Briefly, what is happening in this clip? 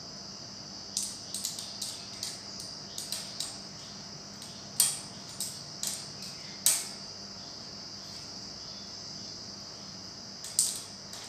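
Irregular sharp clicks and light knocks, some in quick clusters, from kittens playing around a metal ladder and batting at small objects hanging on strings, over a steady high-pitched background drone.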